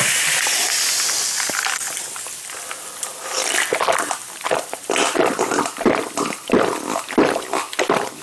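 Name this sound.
pouring drink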